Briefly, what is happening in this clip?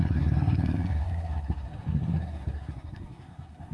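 Royal Enfield Bullet Electra's single-cylinder engine thumping steadily as the motorcycle is ridden.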